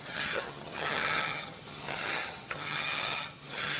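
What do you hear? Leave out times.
Several men breathing hard while exercising.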